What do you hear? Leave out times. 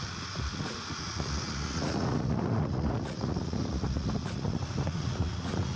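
Wind buffeting a phone microphone on a moving motorcycle, with road and engine noise underneath.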